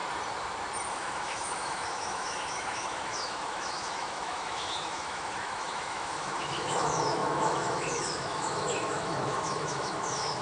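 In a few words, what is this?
birds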